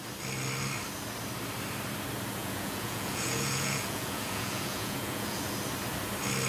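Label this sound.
snoring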